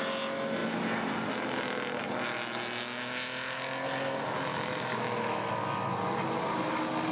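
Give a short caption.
Several race car engines running hard at once as a field of sports prototypes and saloon cars goes through a corner, their pitch repeatedly rising and falling with acceleration and gear changes.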